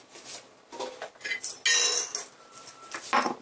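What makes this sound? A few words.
power polisher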